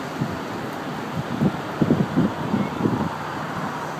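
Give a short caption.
Steady wind noise on the microphone.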